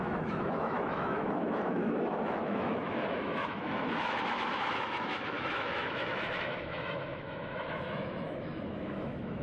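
Jet roar of four F/A-18 Hornets flying over in a tight diamond formation, their turbofan engines running steadily. The pitch of the engine whine drops about halfway through as the formation goes past.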